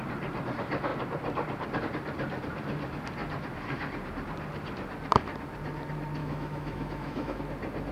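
Distant steam train running along the line, its wheels clattering faintly over the rail joints. A single sharp knock a little past halfway, followed by a faint thin steady tone for a couple of seconds.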